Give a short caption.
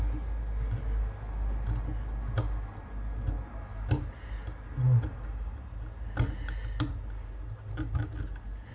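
Irregular sharp clicks and light scraping from a tool chipping hardened glue out from around a metal detector's speaker, over a steady low hum.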